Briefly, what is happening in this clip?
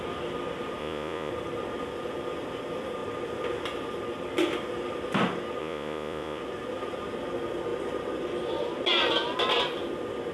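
Steady roar of the gas burner under a wok of frying oil as it heats.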